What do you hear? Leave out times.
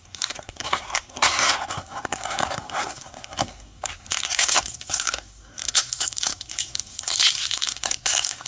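Upper Deck hockey card pack wrapper being crinkled and torn open by hand.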